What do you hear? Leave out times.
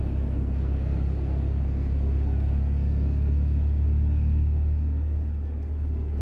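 Steady low engine and road rumble heard from inside a car's cabin while driving.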